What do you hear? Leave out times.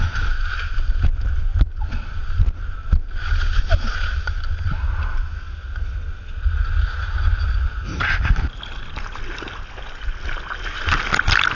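A mouth-held GoPro's own sound while skiing down an indoor snow slope: a heavy steady rumble of skis sliding on the snow and the camera jostling in the teeth, with scattered knocks.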